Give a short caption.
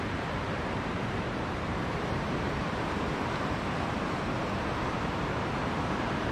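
Steady rushing noise of sea surf, even throughout with no single wave crash standing out.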